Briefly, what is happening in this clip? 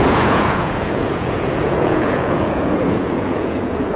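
Fighter jet engine noise from low airshow passes.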